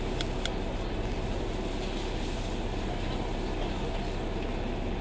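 Bus standing still with its engine idling and radiator cooling fan running, a steady whir over a low hum heard from inside the cabin, with a couple of light clicks within the first second.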